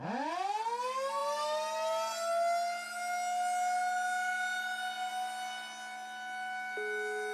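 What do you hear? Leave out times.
Flood and typhoon early-warning siren sounding the standard emergency warning signal.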